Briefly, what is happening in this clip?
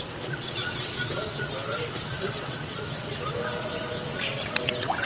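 Steady high-pitched chorus of insects, with a few faint short calls and clicks scattered through it.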